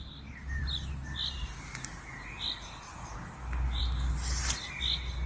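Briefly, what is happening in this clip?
Small birds chirping.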